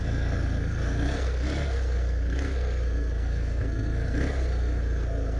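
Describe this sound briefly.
Chinese 150 cc ATV engine running steadily under load while pulling a trailer full of firewood logs over rough ground.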